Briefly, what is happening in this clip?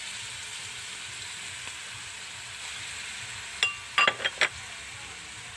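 Pork sizzling in a wok just after soy sauce and vinegar are poured in.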